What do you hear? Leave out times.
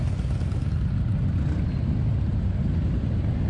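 A parade of motorcycles, mostly Harley-Davidson V-twins, passing one after another at low speed, their engines making a continuous low sound with no break.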